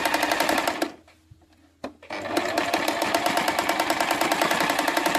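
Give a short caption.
Electric sewing machine running at speed, stitching through fabric with a rapid, even clatter of the needle.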